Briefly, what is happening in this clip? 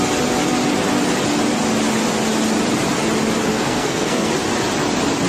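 Tsunami surge churning over a seawall and through trees: a loud, steady roar of rushing water.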